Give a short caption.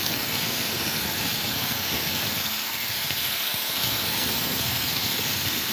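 Wall saw running.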